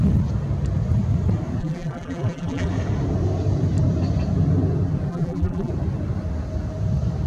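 Twin-engine Boeing 737 airliner climbing out after takeoff: a steady, low jet-engine rumble.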